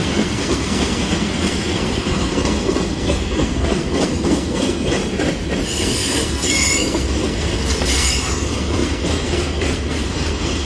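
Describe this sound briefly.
Freight train cars rolling past close by: a steady low rumble of wheels on rail with frequent clicks over the rail joints.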